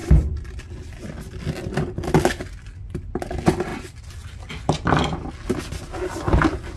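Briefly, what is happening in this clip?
Cardboard box being unsealed and opened by gloved hands: scraping and rustling of the cardboard flaps.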